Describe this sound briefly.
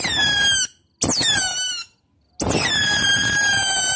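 Otter calling with high-pitched squealing chirps, each falling in pitch.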